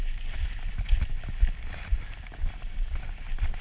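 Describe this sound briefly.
Mountain bike descending a dry dirt trail: a steady low rumble of wind and vibration on the camera's microphone, with irregular clatter and knocks as the bike rattles over bumps.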